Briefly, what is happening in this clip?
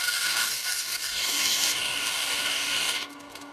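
Benchtop bandsaw cutting the profile of a quarter-inch 80CrV2 steel knife blank: a steady hiss of the blade through the steel over a constant hum, with high ringing tones.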